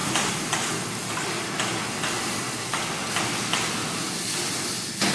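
Heavy machinery running with a steady low hum, with light, irregular clicks, as a welding column-and-boom manipulator's column is moved upright.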